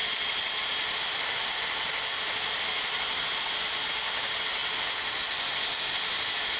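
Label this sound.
electric drill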